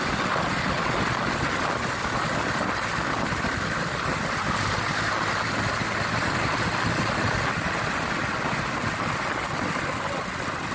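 Honda XRM125 Fi motorcycle's single-cylinder engine running steadily in fourth gear while cruising, under a heavy rush of wind and road noise on the microphone. It gets a little quieter near the end as the bike slows.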